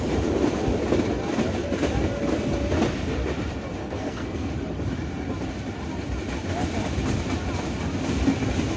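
A passenger express train running at speed, heard from an open coach door. There is a steady rumble of wheels on the rails, with scattered clicks from rail joints.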